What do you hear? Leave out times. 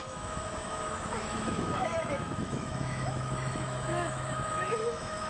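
Steady mechanical whine and hum of a Zamperla Volare flying coaster train rolling into its loading station.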